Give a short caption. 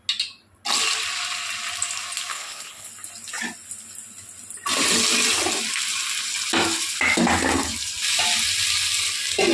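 Chopped okra sizzling as it fries in oil in a metal pan, stirred with a spoon that scrapes across the pan again and again. A few scattered clicks come first.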